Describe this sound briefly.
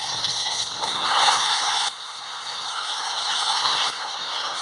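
Hot oil and ginger-garlic paste sizzling steadily in a pot as raw chicken pieces are added.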